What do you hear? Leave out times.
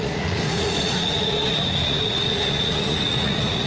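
CSX double-stack intermodal freight train rolling past: a steady rumble of steel wheels on rail.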